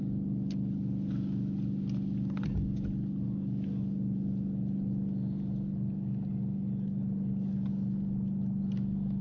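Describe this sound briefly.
Steady low hum of a fishing kayak's electric trolling motor, running at a constant pitch, with faint scattered clicks from handling the rod and reel.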